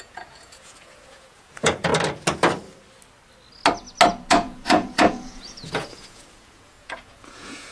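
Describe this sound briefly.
Hammer blows on the diesel injection pump's timing-belt pulley, knocking it loose from its shaft: sharp ringing metal knocks in small groups.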